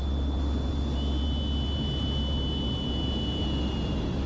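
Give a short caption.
Piston engine and propeller of an aerobatic airplane heard from an onboard camera, running loud and steady through the manoeuvre with a heavy rush of wind.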